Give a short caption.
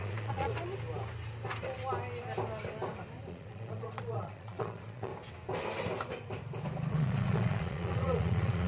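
Indistinct voices at a busy market stall.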